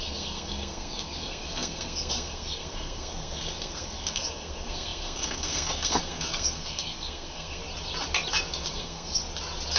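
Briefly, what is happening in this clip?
Pet budgerigars making faint, scattered short chirps and small clicks, over a low steady hum.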